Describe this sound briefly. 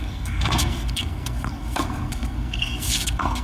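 Tennis ball rally on a hard court.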